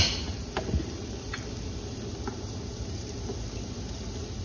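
Shallots and garlic in butter and chicken broth sizzling quietly in a pan, with a sharp click just after the start and a few faint ticks.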